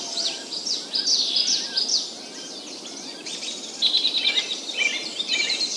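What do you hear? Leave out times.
Several small songbirds chirping rapidly and over one another in short, high notes that drop quickly in pitch.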